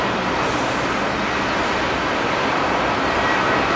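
A steady, even rumble of distant airliner jet engines with no sudden events.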